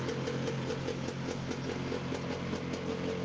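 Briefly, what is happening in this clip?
1972 Ski-Zoom Rebel snowmobile's small two-stroke engine running steadily at a fast idle.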